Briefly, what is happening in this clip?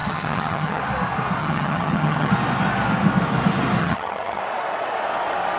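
Football stadium crowd cheering after a touchdown, a steady noise of many voices.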